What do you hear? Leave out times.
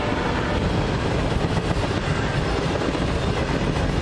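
Freight train tank cars and covered hoppers rolling past close by: a loud, steady rolling rumble of steel wheels on the rails.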